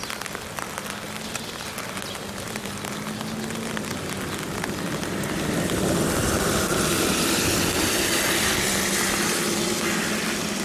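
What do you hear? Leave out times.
Light rain pattering, with scattered drops ticking, over a low distant hum.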